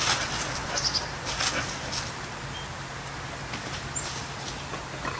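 Bark River Bravo 1.5 knife blade shaving and scraping wood in short, faint, irregular strokes, most of them in the first half, as a bow-drill piece is carved.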